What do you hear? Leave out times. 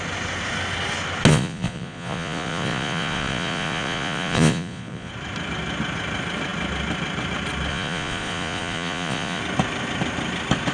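Fireworks display.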